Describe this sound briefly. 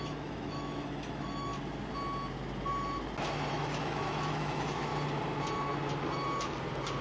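Dump truck backing up.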